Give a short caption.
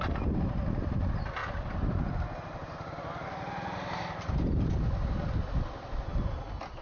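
Yamaha MT-15 motorcycle being ridden, with strong wind buffeting on the microphone over the engine and road noise.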